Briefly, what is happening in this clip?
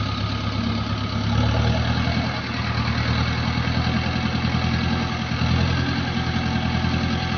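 Mahindra tractor's diesel engine running steadily at low revs while its hydraulics raise the tipping trailer bed.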